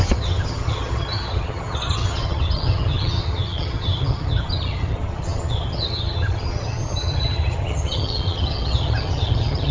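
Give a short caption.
Several songbirds chirping and trilling over a steady low rumble.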